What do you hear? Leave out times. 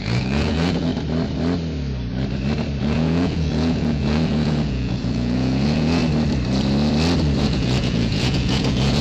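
Honda Civic's single-cam four-cylinder engine revving hard.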